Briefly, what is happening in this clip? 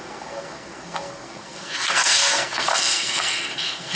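Paper pages of a comic book being turned by hand.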